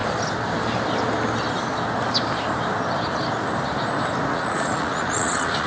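Steady hiss of rain, with a few brief, high chirps from finches at a hanging sock feeder.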